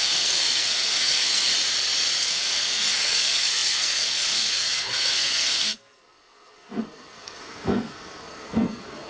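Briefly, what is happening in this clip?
Steam locomotive, LMS Horwich 'Crab' 2-6-0 No. 42765, pulling out.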